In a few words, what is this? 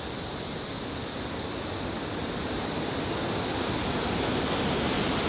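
waterfall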